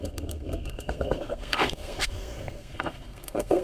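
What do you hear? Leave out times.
Thin sheets of ice being bitten and chewed, a dense run of sharp crunches and crackles, with thin ice also cracked and snapped apart by hand.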